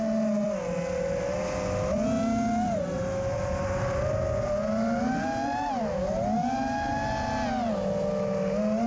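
An FPV quadcopter's motors and propellers whine steadily. The pitch rises and falls several times as the throttle changes in flight, with the biggest swells about two and a half, five and a half and seven and a half seconds in.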